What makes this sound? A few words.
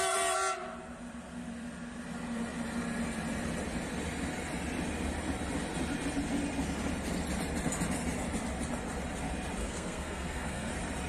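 freight train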